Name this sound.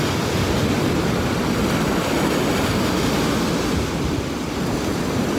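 ocean waves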